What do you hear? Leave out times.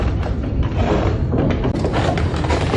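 Cast-iron hand printing press being worked by hand: an irregular run of clunks, knocks and scrapes as the lever is pulled and the bed and tympan are moved.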